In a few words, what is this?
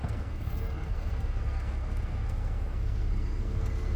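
vehicle engine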